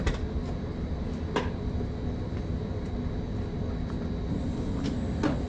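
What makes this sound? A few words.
tool clicks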